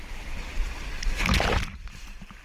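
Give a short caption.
Foaming surf washing over a camera held low in the shallows, with a steady rumble of wind and water on the microphone.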